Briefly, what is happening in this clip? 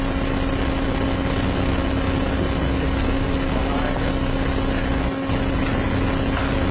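Steady hum and hiss of room tone through the courtroom's microphone system, with a few faint clicks.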